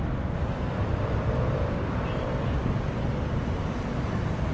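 Steady road traffic noise of cars passing on a highway.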